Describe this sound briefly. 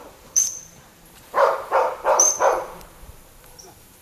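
A dog barking in repeated bouts of several quick barks.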